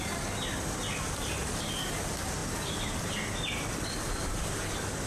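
Chicken and spice masala sizzling steadily as it fries in oil in a cooking pot, with a wooden spatula stirring it about halfway through. Small birds chirp several times in the background.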